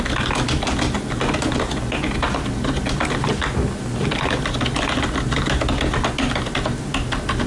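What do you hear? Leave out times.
Typing on a computer keyboard: irregular runs of quick keystrokes with short pauses between them.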